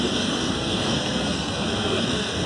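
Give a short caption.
CSX freight train cars rolling past close by: a steady, even noise of wheels running on the rails, with no horn or single impacts.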